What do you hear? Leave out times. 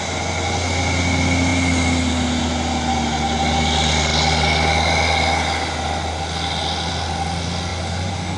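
Heavy trucks running through a hairpin bend, with a low engine rumble.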